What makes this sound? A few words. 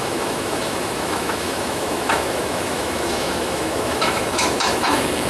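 console handling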